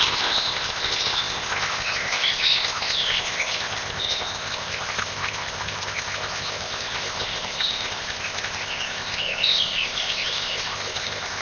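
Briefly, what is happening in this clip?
Pork cubes simmering in their own juices in a pot: a steady bubbling and spattering with many small pops.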